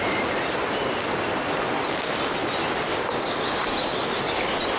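Woodland ambience: a steady rushing background with scattered short bird chirps and a few sharp ticks, fading out at the very end.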